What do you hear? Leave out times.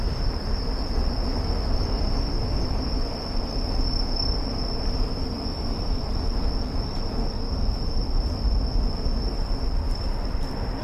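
Low, steady rumble of wind and tyre noise from a moving bicycle, with a continuous high-pitched trill of summer insects holding one even pitch throughout.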